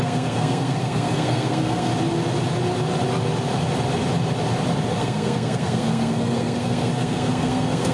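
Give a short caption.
Steady running rumble of a 413-series electric multiple unit, heard from its motor car's cab.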